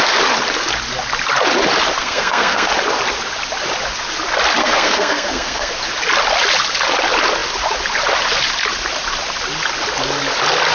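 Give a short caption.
Legs wading through thigh-deep creek water.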